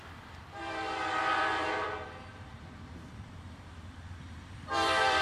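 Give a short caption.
A diesel freight locomotive horn sounds a short blast.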